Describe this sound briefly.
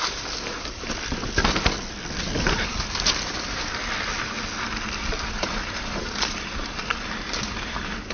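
Specialized Stumpjumper Evo mountain bike ridden over a dirt trail: a steady rush of tyre and riding noise with frequent knocks and clatters as the bike rattles over bumps.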